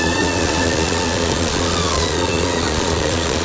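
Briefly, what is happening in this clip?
Steady, loud rumbling noise, with faint whistle-like tones wavering and gliding above it.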